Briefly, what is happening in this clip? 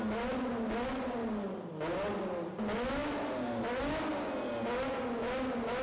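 Nissan 350Z V6 engine revved in repeated blips.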